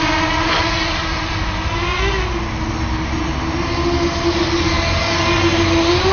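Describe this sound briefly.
Quadcopter's electric motors and propellers buzzing overhead on a 4S battery. The pitch swings up and down with the throttle as the pilot tries to hold altitude.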